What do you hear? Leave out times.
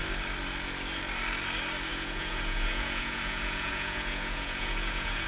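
Strong wind buffeting the camera microphone on a sailboat in choppy water, over a steady rush of water along the hull, with three sharp knocks spread through.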